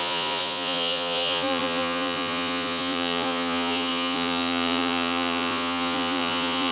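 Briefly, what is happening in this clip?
X-Carve CNC router at work.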